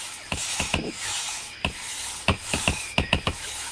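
Axes striking tree trunks: many sharp, irregular knocks, some in quick clusters, over a steady high hiss.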